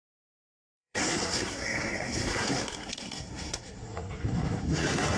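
Kayak paddle strokes splashing and dripping in the water, with wind rumbling on the microphone. The sound starts abruptly about half a second in, with a few sharp clicks of water among the steady noise.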